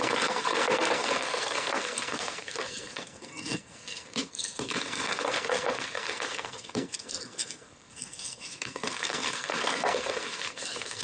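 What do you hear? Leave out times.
Blocks of gym chalk coated in coloured powder and glitter being crushed and crumbled by hand: crisp, crackly crunching that comes in several bouts with short pauses between.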